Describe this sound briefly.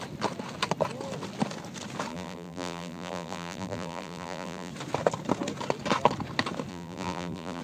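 Horses' hooves striking hard dirt in an irregular run of thuds as several horses walk, trot and prance about, with faint voices in the background.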